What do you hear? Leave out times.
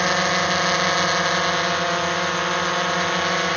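DJI Phantom quadcopter hovering.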